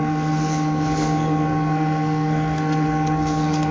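Steady electrical hum made of several constant tones over a light hiss, with nothing starting or stopping.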